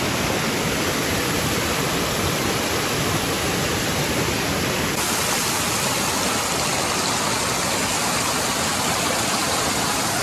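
Steady rush of a small stream cascading over rocks.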